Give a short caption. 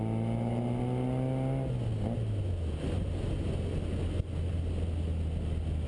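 Austin-Healey Sprite Mk1 Frogeye's 1290 A+ engine running through a single-box RC40 exhaust while driving.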